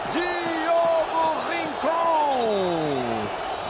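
A football commentator's drawn-out goal cry: long held vocal notes, the second sliding steadily down in pitch, over the steady roar of a stadium crowd.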